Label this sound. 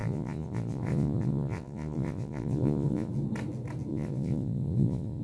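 comb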